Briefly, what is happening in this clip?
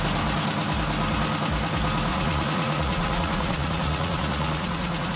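1972 VW Super Beetle's air-cooled flat-four engine idling steadily on its own, just started after sitting a long time on old, treated fuel.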